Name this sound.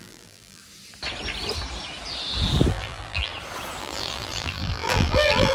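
birds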